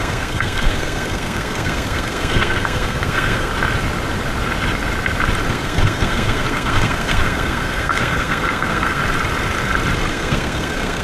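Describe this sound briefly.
Fat bike rolling along a dirt forest path: a steady tyre hum on the ground, with occasional clicks and knocks from the bike over bumps.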